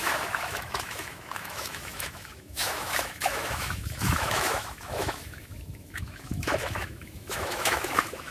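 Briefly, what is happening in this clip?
Shallow muddy water sloshing and splashing in irregular bursts as legs and hands move through it, feeling for fish among the weeds.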